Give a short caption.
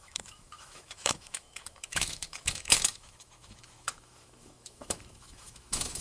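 Handling noise from a camera being moved about.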